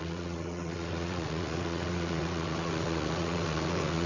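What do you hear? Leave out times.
A 140-horsepower Deutz-Fahr tractor's Deutz diesel engine running steadily under load while pulling a five-furrow plough through heavy ploughing.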